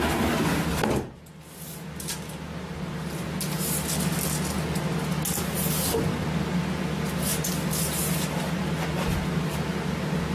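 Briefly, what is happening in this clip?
A wooden double-hinged gate swinging on its hinges.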